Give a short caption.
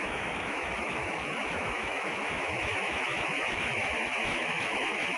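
Steady static-like hiss that swells and eases slowly, with no eagle calls or other distinct sounds.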